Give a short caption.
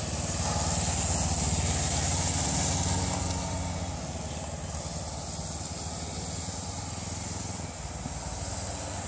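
Motorcycle engines running and revving as bikes ride around a cone practice course.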